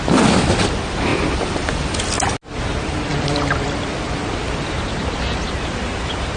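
Close handling noise as a ball of dough bait is worked onto a fishing hook by hand: rustling with a few small clicks. It cuts off sharply about two seconds in, giving way to a steady faint outdoor hiss.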